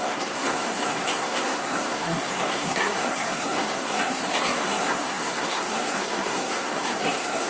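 Rain falling steadily on a corrugated zinc roof: a dense, even hiss with scattered small ticks of individual drops.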